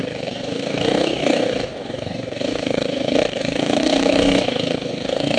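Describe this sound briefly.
KTM 450 four-stroke dirt bike engine being ridden off-road.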